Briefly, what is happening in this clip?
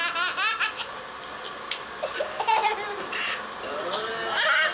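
Baby laughing while being tickled on the belly.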